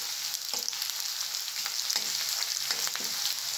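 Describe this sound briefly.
Sliced onion, whole spices and grated garlic sizzling in hot oil in a metal kadhai, with a steel spoon scraping and tapping against the pan as they are stirred; the onion is being fried until it turns pink.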